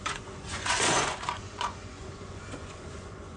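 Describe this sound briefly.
Nuts, bolts and small metal motorcycle parts being handled and sorted on a workbench: scattered light clicks and clinks.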